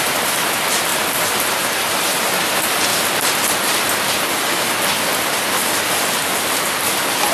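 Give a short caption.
Steady rain falling, with scattered sharp drip taps.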